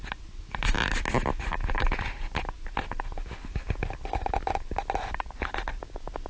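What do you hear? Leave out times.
Handling noise on a handheld camera's microphone as it is carried along a path: irregular scratching and rubbing with scattered clicks over a low wind rumble.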